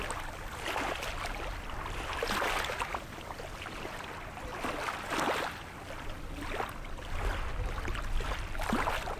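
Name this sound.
sea waves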